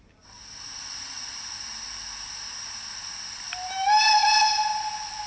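Sound module of a model BDZ class 45 steam locomotive playing a steady steam hiss, then a whistle that starts about three and a half seconds in, slides up slightly at its start and is held for about two seconds.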